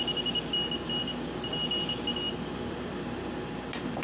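Morse code (CW) from an amateur station received on an Eton Traveler 3 shortwave radio, heard as a high keyed beat tone over band hiss. The tone comes from beating the incoming carrier against a nearby signal generator. The keying stops about two and a half seconds in, and two sharp clicks follow near the end as a button on the radio is pressed.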